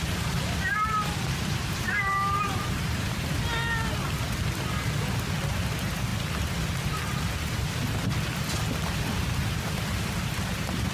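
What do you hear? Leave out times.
Calico domestic cat meowing again and again, each call drawn out and bending in pitch.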